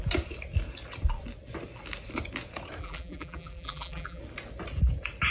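Close-up chewing of a piece of tanghulu, candied fruit in a hard sugar shell: a run of small, sharp crunches and sticky mouth clicks, with one louder thump about five seconds in.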